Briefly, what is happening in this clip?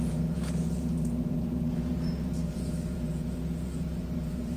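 Paiste 38-inch Sun gong ringing on after a strike: a deep, sustained hum of several low tones that slowly dies away.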